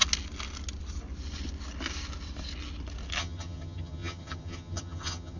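A bite torn from a slice of pizza right at the start, then chewing with faint crunches and crackles of the crust, over a steady low hum.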